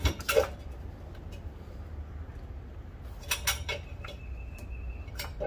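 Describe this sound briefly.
A reciprocating saw's blade clinking and tapping against a rusty steel exhaust pipe as it is set in place, before any cutting: a few sharp metal clinks at uneven intervals.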